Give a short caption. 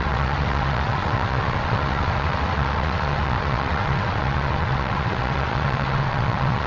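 Steady road noise of a car driving through a highway tunnel, heard from inside the car: tyre and engine noise with a constant low hum.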